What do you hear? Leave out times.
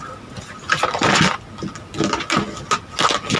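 A deck of fortune-telling cards being riffle-shuffled on a cloth-covered table. There is a run of short papery riffles.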